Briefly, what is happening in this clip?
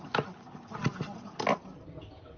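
A chef's knife chopping grilled sausages on a plastic cutting board.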